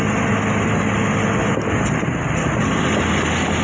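Engine of a large road vehicle, heard from inside its cab, running steadily at cruising speed under a constant rush of road and wind noise.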